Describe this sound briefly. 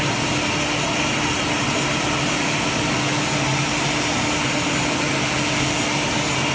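CNC wood router spindle cutting into a wooden panel, with the dust extraction drawing through the hose: a loud, even rushing noise over a steady hum.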